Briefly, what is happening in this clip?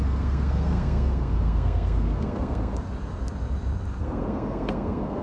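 Kawasaki ZX-10R's inline-four engine idling steadily through an Akrapovic exhaust, a low even rumble.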